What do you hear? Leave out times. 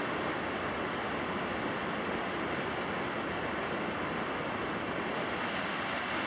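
A river in flood pouring over a weir and rushing down its ramp into churning white water: a loud, steady rush of fast, high floodwater.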